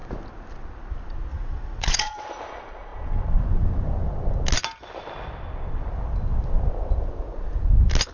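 A gun fires three single shots, spaced about two and a half to three and a half seconds apart, each with a short echo. Between the shots, footsteps crunch through deep snow.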